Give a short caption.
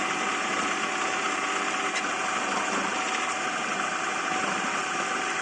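CoreXY 3D printer printing at very high speed and acceleration: stepper motors and belts buzzing and rattling continuously as the toolhead darts back and forth, over a steady fan tone, with a few short louder spikes.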